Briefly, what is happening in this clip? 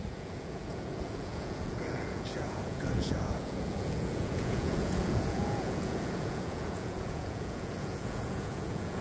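Ocean surf breaking and washing up the beach, swelling and easing in waves, with wind buffeting the microphone.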